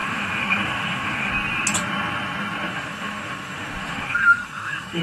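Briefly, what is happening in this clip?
Kenwood TS-870 HF transceiver's receiver audio, a steady hiss of band noise with faint snatches of off-tune signals as it is tuned down through the 40-metre band.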